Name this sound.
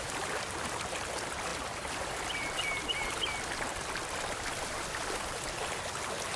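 ocean ambience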